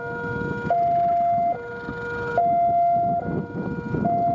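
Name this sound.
warning alarm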